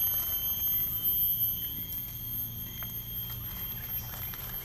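A steady, high-pitched chorus of forest insects, with a few faint ticks and scrapes as a small knife cleans the stems of freshly picked mushrooms.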